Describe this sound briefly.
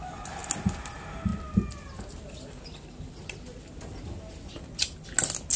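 Close-miked mouth sounds of eating rice and fried chicken by hand: chewing, lip smacks and a scatter of sharp wet clicks.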